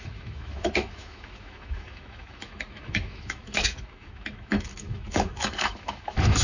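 Sharp metallic clicks and taps as the lid of a tin of Hammerite metal paint is levered off. From about six seconds in, a steady scraping as the paint is stirred in the tin.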